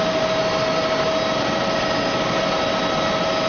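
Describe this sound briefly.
Helicopter in flight heard from inside the cabin: a loud, steady engine and rotor noise with several high, steady whining tones, unchanging throughout.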